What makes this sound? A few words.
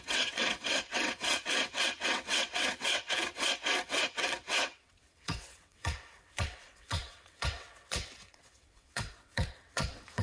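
saw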